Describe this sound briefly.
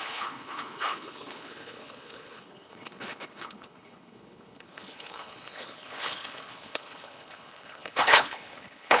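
Kindling fire in a stainless-steel wood-burning camp stove.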